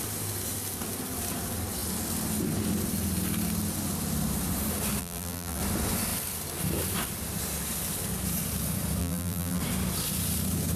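Gas grill running hot with a flank steak on the grate: a steady hiss over a low hum.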